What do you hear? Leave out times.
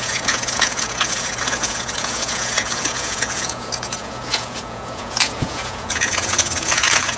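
Small clicks, taps and short scrapes of gloved hands handling plastic paint bottles and a small plastic mixing cup, and stirring paint in the cup with a wooden stick.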